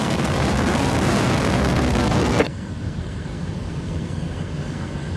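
Terran 1 rocket's first-stage engines roaring on ascent: a loud, hissing roar that cuts off abruptly about two and a half seconds in and gives way to a quieter, duller rumble.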